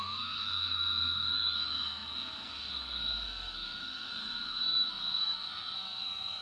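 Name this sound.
electric motor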